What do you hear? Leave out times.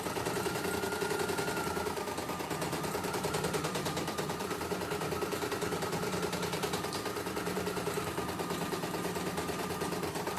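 CNY E900 computerised embroidery machine stitching a design: a fast, steady needle rattle under a high whine that steps up and down between two pitches.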